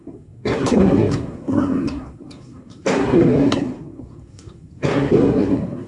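Three loud, breathy mouth sounds from a man eating with his hands, about two seconds apart, each starting sharply and fading over a second or so.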